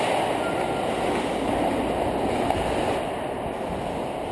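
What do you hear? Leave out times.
Hockey skates scraping and carving on the ice, heard as a steady rumbling noise from a helmet-mounted action camera, mixed with wind on the camera.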